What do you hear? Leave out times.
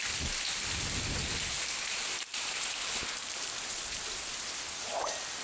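Heavy rain pouring steadily onto trees and ground, a dense even hiss.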